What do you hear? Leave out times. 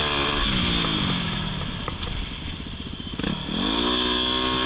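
Yamaha WR250R's 250 cc single-cylinder four-stroke engine under way on a dirt trail.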